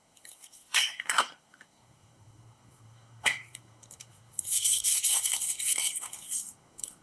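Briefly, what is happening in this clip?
Glitter poured from a small plastic pot into a glass dish, in two loud bursts, with clicks and taps of plastic containers being handled in between.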